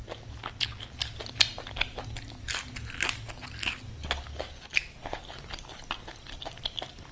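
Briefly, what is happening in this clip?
A person eating close to the microphone: biting and chewing khichdi and fried fritters, with a steady run of short crunchy clicks and mouth sounds.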